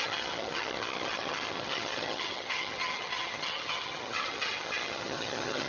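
Workshop machinery running: a steady mechanical noise with a regular clatter of about two knocks a second over a low hum.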